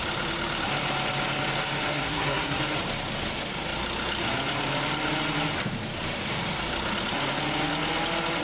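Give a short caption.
Mitsubishi Colt dump truck's diesel engine held at raised revs to drive the hydraulic hoist tipping the rock-loaded bed, its note rising and falling.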